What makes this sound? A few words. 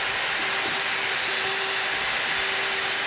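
router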